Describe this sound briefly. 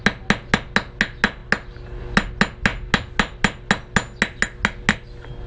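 Ball-peen hammer tapping a steel socket held against a motorcycle clutch pressure plate.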